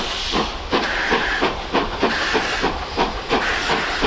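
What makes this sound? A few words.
steam locomotive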